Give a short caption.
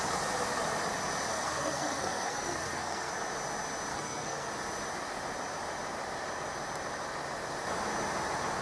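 A GWR Networker Turbo diesel multiple unit passing close by, its underfloor diesel engines running under the rumble of the wheels.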